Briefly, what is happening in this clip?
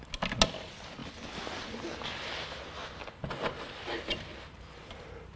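Electric sewing machine stitching marine canvas, its needle pounding in a fast, even rhythm as the motor speeds up and slows down.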